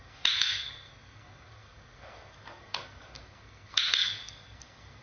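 Hand-held dog-training clicker clicked twice, about three and a half seconds apart, each a sharp double click-clack, with a few fainter ticks in between. Each click is followed by a treat: the clicker is being charged so that the dog learns the click means a reward is coming.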